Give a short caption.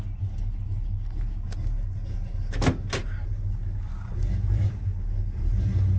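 1984 Chevy C10's 350 small-block V8 running with a steady low rumble, just after being started, heard from inside the cab.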